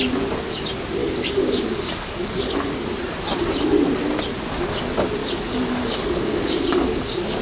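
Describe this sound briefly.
Racing pigeons cooing without a break, many coos overlapping, with short high chirps of small birds scattered throughout.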